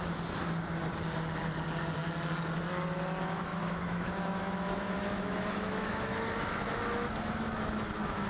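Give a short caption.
Onboard sound of a Mini Stock race car's four-cylinder engine running hard under racing load.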